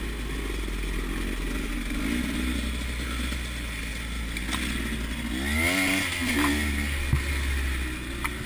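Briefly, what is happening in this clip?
Husqvarna dirt bike engine running on a dirt trail, its pitch rising and falling again and again as the throttle is worked.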